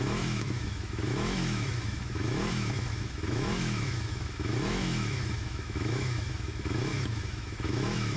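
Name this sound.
motorcycle exhaust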